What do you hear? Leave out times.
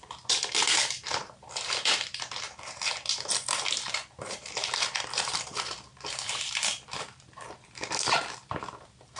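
Cardboard box of Modesa deodorant bar soap being torn open by hand.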